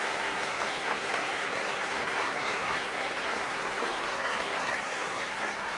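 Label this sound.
audience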